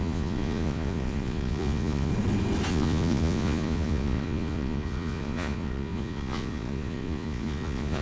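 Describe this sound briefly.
Freight cars of a Union Pacific manifest train, mostly tank cars and autoracks, rolling past close by, a loud steady rumble with the wheels clicking over the rail joints.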